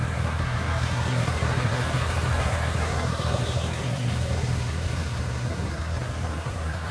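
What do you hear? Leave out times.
A procession of vintage tractors, a Fordson Major and a Massey Ferguson among them, driving past one after another with engines running steadily at road speed. Each one swells as it comes close and falls in pitch as it goes by.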